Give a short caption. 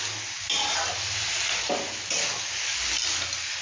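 Spatula stirring and scraping cabbage and potato through sizzling masala in a metal kadai: irregular scrapes and knocks over a steady frying sizzle.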